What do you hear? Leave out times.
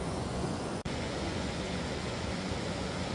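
Steady rush of water from a small river cascade pouring into a rock pool.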